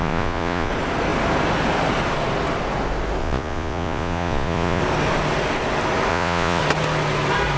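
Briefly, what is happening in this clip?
Several supercar engines in city traffic one after another, with no words over them. It opens with a Lamborghini Veneno Roadster's V12 revving as it pulls away.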